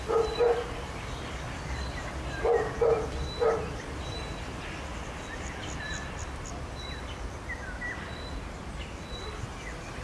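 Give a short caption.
Former DB class 624 (VT624) diesel railcar pulling away, its running sound fading as it goes.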